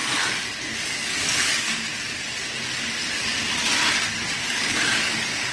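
Several battery-powered TrackMaster motorized toy trains running together on plastic track: a steady whirring and rattling of small motors and wheels that grows a little louder and softer several times.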